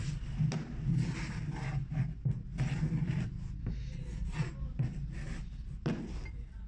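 Square steel bars handled on a wooden tabletop: scraping and sliding, with a few sharp metal knocks as the pieces are set down and pushed together. The sound cuts off suddenly near the end.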